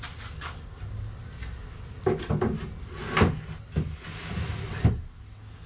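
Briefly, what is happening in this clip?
Cordless drill driving screws down through a board panel. After a few clicks and knocks.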